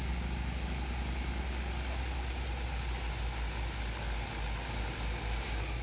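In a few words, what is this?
backhoe loader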